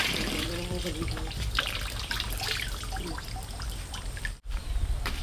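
Water trickling and splashing from a cast-iron hand pump's spout as its handle is worked, with a few short knocks.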